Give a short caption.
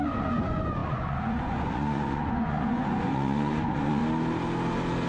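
Onboard sound of an LS V8-swapped BMW E30 drifting: the engine revs climb and fall again and again as the throttle is worked through the corners.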